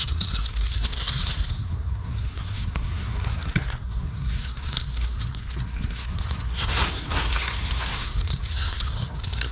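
Small fire of a burning wax-coated cedar tinder bundle crackling, with light clicks as split kindling sticks are set down around it. Surges of hiss come near the start and again near the end.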